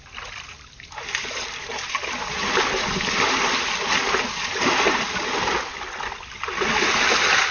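Red deer stag splashing in a shallow pool, thrashing its antlers through the water and stepping about. The splashing starts about a second in and comes in uneven bouts with short pauses.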